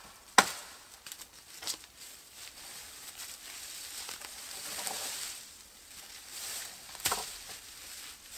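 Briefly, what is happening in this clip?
Small 600 g Urnieta forest axe chopping dead branch wood: about twenty sharp, single blows, irregularly spaced, some in quick runs of two or three, with pauses between runs.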